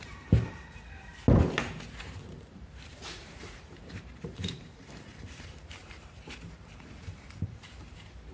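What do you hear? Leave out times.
Scattered light clicks and knocks of metal parts being handled as an ignition stator plate is fitted onto a two-stroke scooter engine's crankcase, with a few louder knocks.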